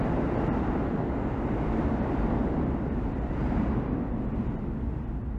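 A subway train running on the tracks with a steady rumble that slowly fades as it moves away.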